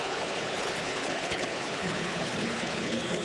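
Ballpark crowd noise: a steady wash of many voices in the stands just after a strikeout, a little fuller from about one and a half seconds in.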